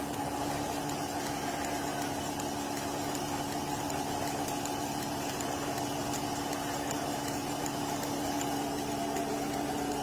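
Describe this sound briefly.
Portable milking machine's vacuum pump unit running at a steady pitch, a constant engine-like hum.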